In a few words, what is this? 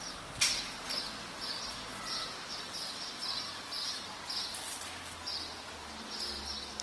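chirping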